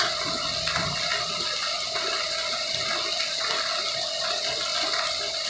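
Hamburgers sizzling in a skillet: a steady frying hiss, with a faint steady hum underneath and a couple of small clicks.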